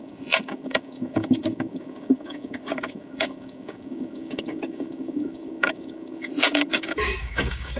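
Small metal clicks and jingles of jewelry pliers, jump rings and metal charms being handled on a tabletop while charms are fitted to a wire bangle, with three sharp clicks standing out, over a faint steady hum.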